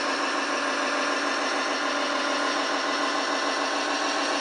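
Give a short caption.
Radio-controlled model Liebherr LTM 1055 mobile crane running steadily as it drives, an engine-like drone mixed with drive noise, thin and without deep bass.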